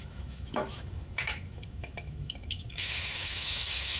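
Aerosol brake cleaner sprayed onto a steel thread tap in one steady hiss, starting about three seconds in and lasting about a second and a half, washing metal chips out of the tap's flutes. A couple of faint clicks come before it.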